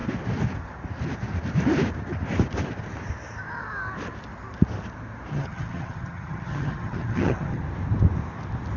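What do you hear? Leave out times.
Footsteps on a sandy path scattered with twigs.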